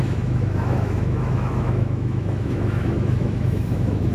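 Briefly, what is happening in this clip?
Loaded coal hopper cars of a freight train rolling past close by, wheels rumbling steadily on the rails over a steady low drone.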